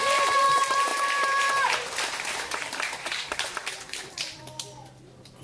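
Audience applauding, with one voice holding a long, steady cheer over the clapping for about two seconds. The applause dies away about three and a half to four and a half seconds in.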